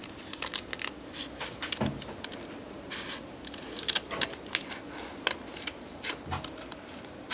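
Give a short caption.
Small hand scissors cutting through a folded sheet of paper.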